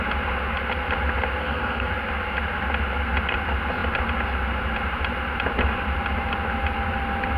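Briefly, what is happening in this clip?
Van cab noise while driving: a steady low engine and road rumble with a buzzing drone, and frequent light clicks and rattles.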